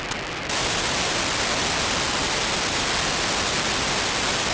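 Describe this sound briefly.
FM-demodulated hiss from an RTL-SDR receiver tuned to BlueWalker-3's 437.5 MHz beacon.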